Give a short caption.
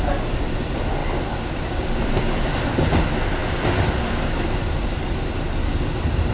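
Keihan Katano Line electric train running between stations, heard from inside the passenger car: a steady rumble of wheels on rails with a few short clatters.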